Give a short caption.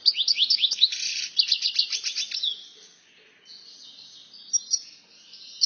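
European goldfinch of the large 'major' race singing: bursts of rapid, high twittering phrases and trills, broken by short pauses.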